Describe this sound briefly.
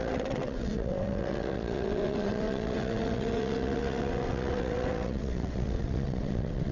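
Tuned Lancia Delta Integrale 16v's turbocharged four-cylinder engine, heard from inside the cabin, pulling hard on track.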